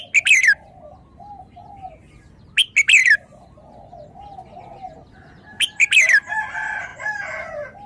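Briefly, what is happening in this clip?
Birds calling.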